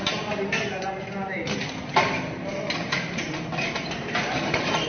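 A scaffold spanner working the bolts of steel tube clamps and swivel couplers as they are taken off scaffold tubes: repeated sharp metal clicks, ratcheting and clinks of metal on metal.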